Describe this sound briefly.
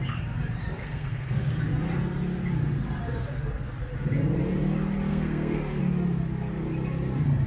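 A motor vehicle engine running close by, with a steady low hum.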